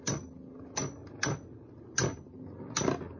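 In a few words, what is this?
spinning top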